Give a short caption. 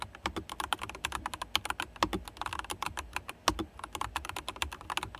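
Full-size RK mechanical keyboard with light K-white switches, typed on quickly with both hands.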